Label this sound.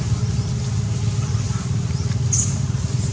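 vehicle engine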